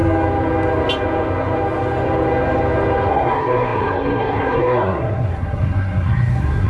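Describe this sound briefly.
Diesel freight locomotive's multi-note air horn sounding the grade-crossing signal, two long blasts, a short one and a final long one, over the steady rumble of the train.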